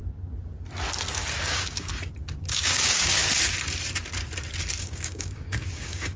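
Plastic cover film on a sticky diamond-painting canvas being handled, crinkling and rustling with a rough tearing sound that is loudest about three seconds in.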